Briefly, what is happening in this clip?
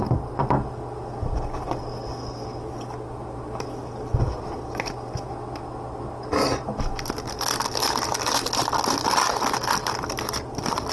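Trading cards and their packaging being handled by gloved hands.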